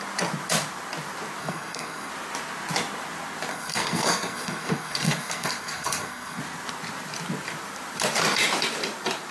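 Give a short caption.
A drawer being pawed and pulled at by a Bengal cat: irregular clicks and knocks in scattered clusters.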